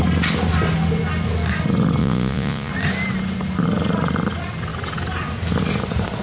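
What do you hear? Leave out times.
Persian cat purring while in labour with a kitten half delivered.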